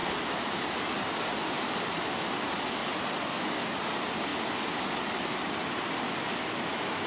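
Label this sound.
rapids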